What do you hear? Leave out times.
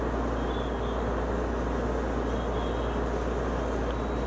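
Steady drone of a fire engine's diesel engine running, a low hum with a steady mid tone.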